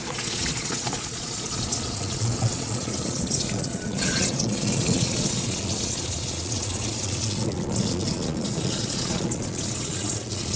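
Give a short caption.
Kitchen tap running into a plastic colander in the sink, splashing over boiled morel mushrooms as they are rinsed.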